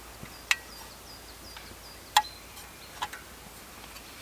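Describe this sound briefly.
Metal camp cookware being handled: a black perforated stove stand and an aluminium mess tin clink a few times.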